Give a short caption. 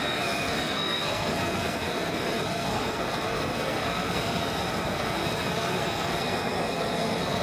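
F-35B Lightning II's jet engine running on the ground: a steady high whine over a continuous rush of noise.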